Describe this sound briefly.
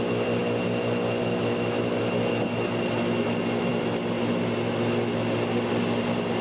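Motor of a small aluminum flood boat running steadily under way, a loud, even engine drone at one unchanging pitch with a steady hiss over it.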